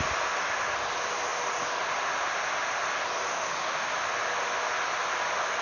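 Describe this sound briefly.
Steady hiss with a faint, steady tone, as the laser engraver's motorised Z table is driven slowly upward to bring it into focus.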